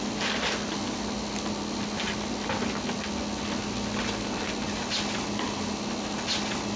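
Small puppies scampering and wrestling on a floor sheet: scattered light pattering and crinkling of paws on the sheeting, a few sharp clicks standing out, over a steady low hum.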